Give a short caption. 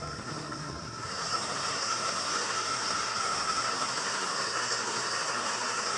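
Detroit Diesel 4-53, a turbocharged four-cylinder two-stroke diesel with a bypass blower, idling steadily with a steady high whine over the engine note.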